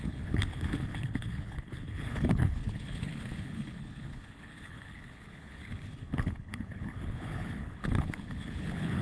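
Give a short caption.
Skis running over firm groomed snow, with wind rushing over the camera microphone. The run is broken by a handful of sharp thumps and clatters from the skis on jump take-offs and landings.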